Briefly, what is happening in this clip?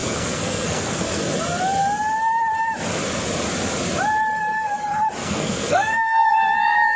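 Steady rush of a small waterfall pouring between boulders, with four long, high held calls over it, gliding up or down at their ends, from men bathing under the falling water.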